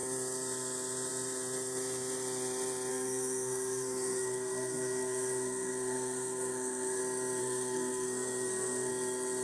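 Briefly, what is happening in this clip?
Outboard motor of a small boat running steadily at speed, its pitch holding level.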